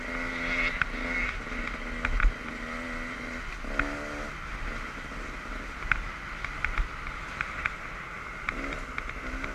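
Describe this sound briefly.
Dirt bike engine running under way, its pitch climbing and dropping again and again as the throttle opens and closes.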